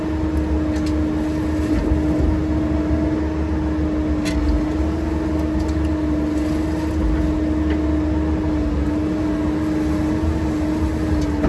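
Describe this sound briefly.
Heavy equipment's engine running at a steady speed, with a few knocks and clanks.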